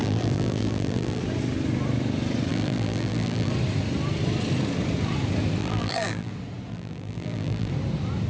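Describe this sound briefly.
Steady low rumble of a vehicle engine idling, with indistinct voices.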